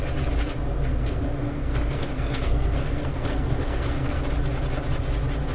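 Boar-bristle shaving brush scratching and swishing as it works lather onto a bearded face, in irregular strokes, over a steady low rumble.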